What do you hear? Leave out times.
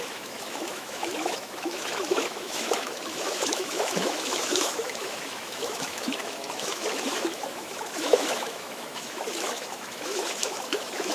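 Small lake waves lapping and splashing irregularly against stones at the shore.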